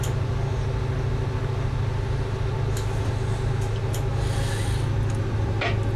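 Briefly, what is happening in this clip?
A tugboat's diesel engine running with a steady low drone, with a few faint clicks.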